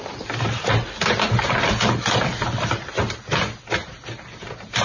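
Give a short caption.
Basset hound eating dry food with its head inside the plastic food bag.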